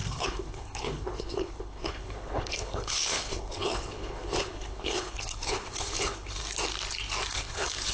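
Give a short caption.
A person chewing crunchy raw greens and green papaya salad wrapped in lettuce, with many irregular crisp crunches.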